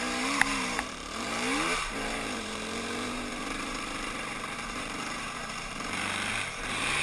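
Dirt bike engine running as it is ridden along a dirt trail, its pitch dropping and climbing with the throttle and rising sharply about two seconds in and again near the end. A single sharp click about half a second in.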